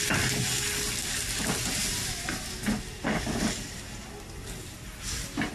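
Chopped onions sizzling as they sauté in a stainless steel wok, with a spatula scraping and knocking against the pan several times as they are stirred. The sizzle gradually fades.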